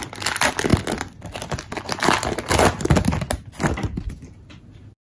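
Foil wrapper of a trading card pack crinkling and tearing as it is peeled open and the cards are slid out, in quick irregular crackles that stop about four and a half seconds in.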